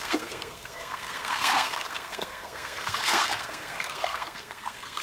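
Muddy shallow water splashing as a woven bamboo polo fish trap is worked down into the pond bottom, with two louder splashes about a second and a half apart.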